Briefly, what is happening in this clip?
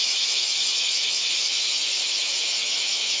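Cicadas in full chorus.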